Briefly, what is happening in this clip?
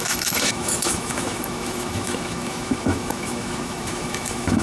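Leather lace being drawn through the lace holes of a baseball glove with a lacing needle: irregular short rasps of lace rubbing through leather.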